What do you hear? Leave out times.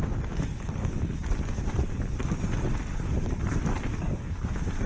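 Mountain bike ridden fast down a rough trail, heard through a rattling GoPro mount: a constant clatter of knocks and rattles over the bumps, with tyre and wind noise underneath.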